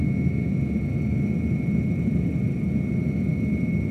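Steady engine drone inside an aircraft in flight, heard over the crew intercom, with a thin, steady high whine above it.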